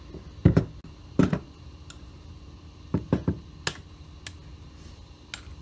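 Retaining clips on a Chevelle A/C-heater control panel being popped off by hand: a series of short, sharp clicks and snaps, roughly a second apart, with a quick run of three or four clicks about three seconds in.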